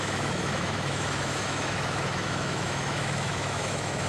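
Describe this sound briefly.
Boeing 737 twin jet engines at takeoff power: a steady roar with a low hum and a thin high whine, easing slightly as the jet climbs away.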